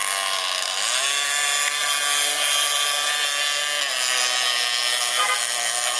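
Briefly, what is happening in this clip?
26cc two-stroke petrol engine of a radio-controlled catamaran speedboat running at speed, with a buzzing, chainsaw-like sound.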